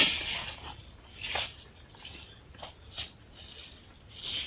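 Tomato plant leaves and stems rustling as they are handled and pulled by hand, in a few short bursts with a couple of small clicks between them; the loudest burst comes right at the start.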